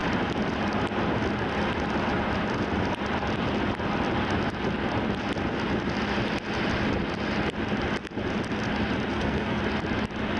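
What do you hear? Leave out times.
Steady tyre and road hiss of a car driving on a wet road, with a faint low engine hum underneath. The noise briefly dips several times.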